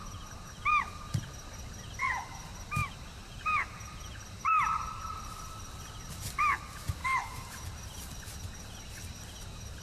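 Deer giving loud, clear alarm calls at a stalking tiger: about seven short, sharp barks, each rising and falling in pitch, at irregular intervals. The loudest comes a little before the middle. Faint insects chirr underneath.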